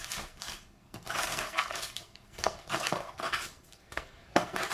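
Foil-wrapped Magic: The Gathering Double Masters booster packs crinkling as they are pulled out of a cardboard display box and stacked, in several short rustling bursts, with a sharp tap near the end.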